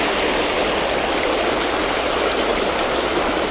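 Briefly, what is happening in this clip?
A stream's water flowing steadily, an even rush of water noise that does not change.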